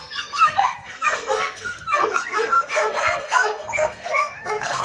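Several dogs barking and yipping in quick, overlapping calls, with some whining mixed in.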